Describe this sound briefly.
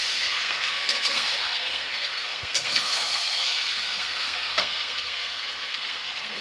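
Jackfruit and potato pieces with onion and ground spices sizzling in hot oil in a kadai while a metal spatula stirs them, with a few sharp clicks of the spatula on the pan. This is the kosha stage, frying the spices into the vegetables. The sizzle slowly weakens.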